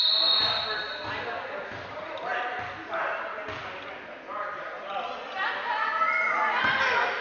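Referee's whistle blown in one blast of about two seconds at the start, stopping play over a tied-up loose ball. Voices of players and spectators call out in a large gym throughout, with a basketball bouncing.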